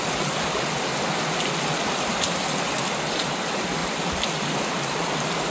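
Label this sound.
stream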